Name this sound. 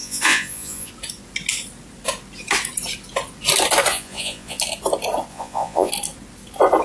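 plastic figure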